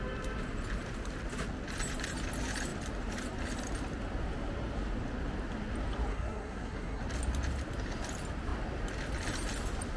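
Wind rumbling on the microphone with road noise from a moving electric bike, broken by a few short bursts of high hiss or rattle.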